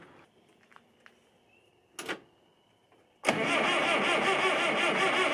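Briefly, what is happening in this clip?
Massey Ferguson 255 diesel engine turned over by its starter without firing.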